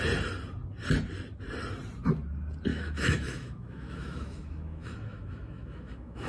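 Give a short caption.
A man crying, fist pressed to his mouth.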